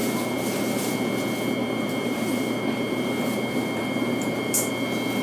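Inside a JR East E233-0 series electric train car standing at the platform just before departure: a steady hum from the onboard equipment, with two thin steady high tones. There is one short hiss about four and a half seconds in.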